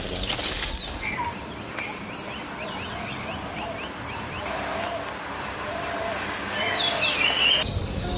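Rural outdoor ambience: insects keep up a steady high-pitched drone while small birds chirp, with a quick run of short repeated chirps in the first half and a few scattered calls later.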